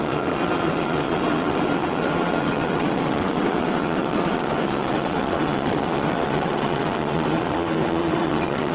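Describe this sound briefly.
Cummins ISC Euro 3 diesel engine of a Dennis Dart SLF bus, running hard under load as the bus drives along, heard from inside the saloon together with road noise. The engine note shifts a few times.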